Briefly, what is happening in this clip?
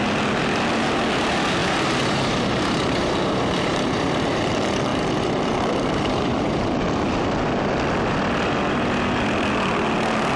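Racing lawn mowers' small engines running hard together as a pack circles the track: a loud, steady drone.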